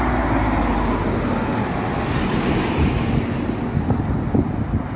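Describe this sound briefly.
City street traffic.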